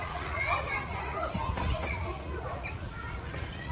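Children's voices chattering and calling over one another, mixed with indistinct adult talk, over a steady low rumble.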